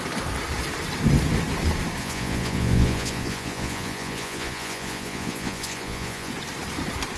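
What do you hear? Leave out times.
Rain falling steadily on a wet street.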